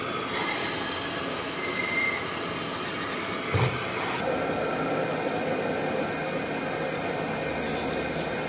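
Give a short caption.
Steady whirring noise of a running fan or similar small motor.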